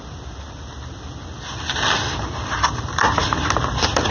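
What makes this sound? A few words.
book page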